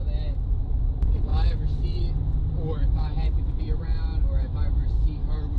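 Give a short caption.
Car cabin road and engine noise, a strong steady low rumble while the car is driving, with a man's muffled voice talking over it.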